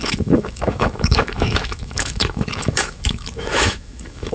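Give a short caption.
Close-miked eating sounds: slurping jajangmyeon noodles coated in black bean sauce and wet chewing, with many short sharp clicks.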